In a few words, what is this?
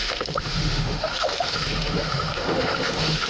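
kayak paddle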